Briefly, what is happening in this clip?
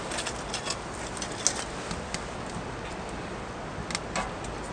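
Scattered light clicks, taps and clinks of small hard objects being handled, over a steady hiss.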